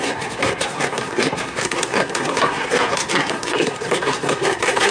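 Thin plastic water jug crackling with rapid, irregular clicks as it is gripped and twisted around a lawn tractor's oil filter.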